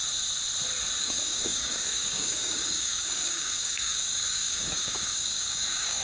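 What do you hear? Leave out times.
Steady insect chorus of crickets or cicadas: a continuous high-pitched drone in two pitch bands, with a few faint soft knocks.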